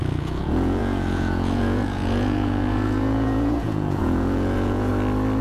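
Pit bike engine running under throttle while riding, its pitch climbing steadily, with a brief drop about half a second in and a sharper drop near three and a half seconds in before it climbs again.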